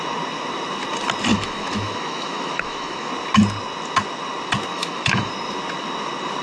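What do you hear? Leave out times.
About a dozen sharp, irregular clicks and knocks, some with a dull low thud, over a steady hiss.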